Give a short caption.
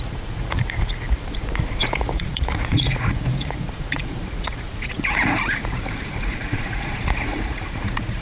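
Muffled underwater ambience heard through a submerged camera's waterproof housing: a low steady rumble with scattered faint clicks and a few brief hissing swells.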